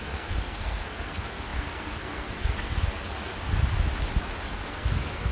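Steady rain falling, heard as an even hiss, with occasional soft low bumps.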